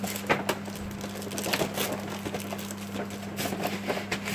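Light, irregular rustling and clicking of cardboard box and plastic packaging being handled while a statue is taken out, over a steady low hum.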